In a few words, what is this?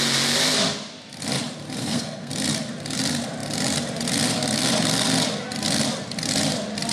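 tractor engine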